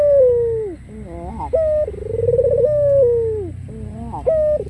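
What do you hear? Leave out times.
White collared dove (puter) cooing in a long run.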